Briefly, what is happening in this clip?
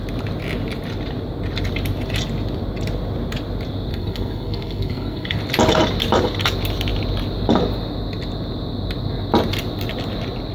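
Plastic parts of a Transformers action figure clicking and rattling as it is handled and its joints are moved. The clicks are scattered.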